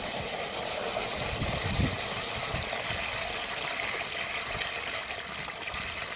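Water gushing and splashing out of the bottom of a trough float valve as its cap is unscrewed by hand under full flow. The water makes a steady rush, with a few low bumps of handling about one to two seconds in.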